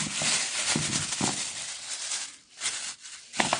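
Thin plastic bags rustling and crinkling as rubber parts are pulled out of them, then a few light knocks as the rubber pieces are set down on a wooden floor.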